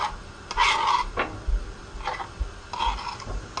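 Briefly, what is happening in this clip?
Sliced mushrooms being added to a frying pan of melting butter.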